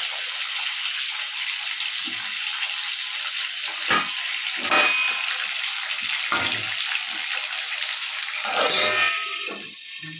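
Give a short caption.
Pieces of fish sizzling as they fry in oil in an aluminium kadai, with the clinks and scrapes of a metal spatula turning them several times.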